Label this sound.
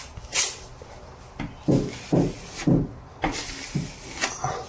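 filling knife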